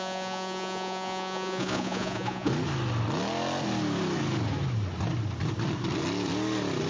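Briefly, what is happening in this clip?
Mud racing super truck's engine revving hard.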